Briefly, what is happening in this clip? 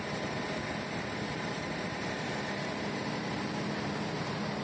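FG Wilson P200H 200 kVA diesel generator running steadily, with a constant engine hum.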